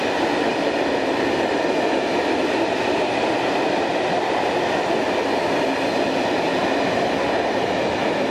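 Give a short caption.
Loaded box wagons of a scrap freight train rolling past close by: a loud, steady rumble of wheels on rail.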